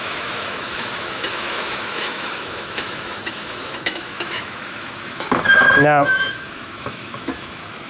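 Spaghetti and pancetta sizzling in a frying pan as they are tossed with metal tongs, the tongs clicking against the pan several times in the first half. The hiss eases off gradually toward the end.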